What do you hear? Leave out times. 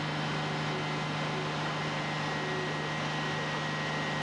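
Fire truck engine running at steady high revs: a constant hum with a faint high whine over a hiss of noise.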